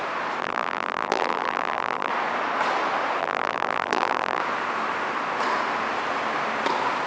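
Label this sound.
tennis racquet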